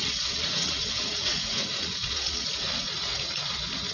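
Beaten eggs sizzling steadily in hot oil in a wok, over the even rush of a butane torch flame heating it.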